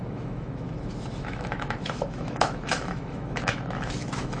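Thin plastic lid being peeled and pried off a disposable soup cup: crinkling with scattered clicks and snaps, starting about one and a half seconds in.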